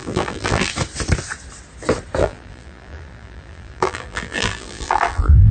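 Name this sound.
paper packaging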